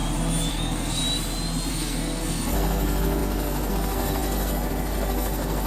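Turbine helicopter running on the ground with its main rotor turning: a steady low drone, with a high whine rising in pitch over the first couple of seconds.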